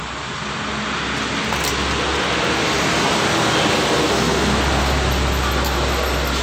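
Motor vehicle noise: a steady low rumble with a hiss, growing louder over the first few seconds and then holding.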